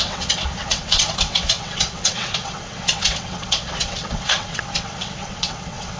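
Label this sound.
tamandua claws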